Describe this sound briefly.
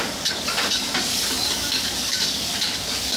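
Prawns sizzling in hot oil in a wok, a steady frying hiss, with repeated sharp clicks and scrapes from a metal ladle stirring them against the wok.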